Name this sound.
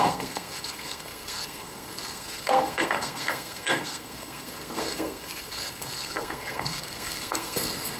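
hammer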